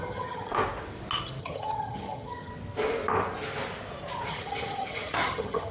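A metal spoon clinking and scraping against a round metal baking tray while spreading a soft filling. About five sharp clinks, some with a short ring, with soft scraping between them.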